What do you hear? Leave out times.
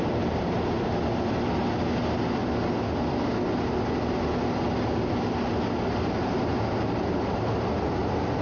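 Steady in-flight cockpit noise of a jet fighter: engine and airflow rush heard from inside the cockpit.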